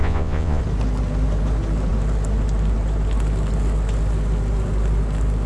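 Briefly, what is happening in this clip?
Excavator's diesel engine running steadily under load, with scattered knocks and cracks as the bucket breaks and scrapes through a beaver dam of mud and sticks.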